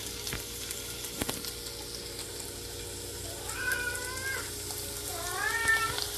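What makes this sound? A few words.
cat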